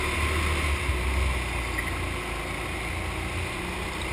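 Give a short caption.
Go-kart engine running at racing speed.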